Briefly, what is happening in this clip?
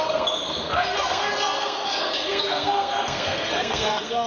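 Live basketball play on a wooden court: the ball bouncing repeatedly amid players' shouts, echoing in a large sports hall.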